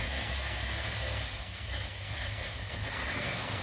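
Old carbureted car engine running steadily just after a cold start, after standing unused for a long time.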